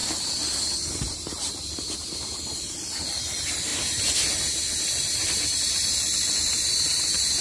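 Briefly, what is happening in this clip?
Air hissing steadily out of a nylon pump sack into a Sea to Summit inflatable sleeping mat as the sack is squeezed, slowly growing louder.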